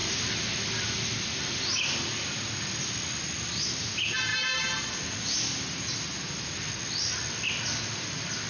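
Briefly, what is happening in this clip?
Outdoor ambience.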